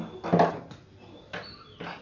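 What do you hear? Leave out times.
Hands handling a hard-disk adapter's power brick and cables on a wooden table.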